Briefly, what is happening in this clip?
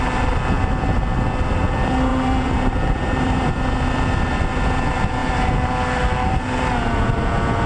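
Motor and propeller of a small RQ-11 Raven-type unmanned aircraft, heard from a camera on board in flight: a steady whine over a rush of air.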